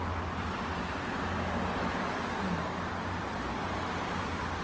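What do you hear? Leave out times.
Steady city road traffic.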